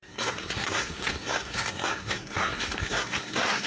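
Footsteps crunching on a loose gravel and stone road, a steady walking rhythm that cuts in just after the start.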